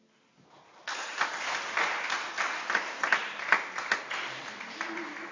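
A grand piano's last chord fades out, then about a second in a small audience starts applauding, the clapping thinning towards the end.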